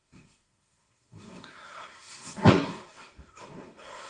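A person moving into place and sitting down close to the microphone: rustling and shuffling, with one loud knock a little after halfway and a few smaller knocks after it.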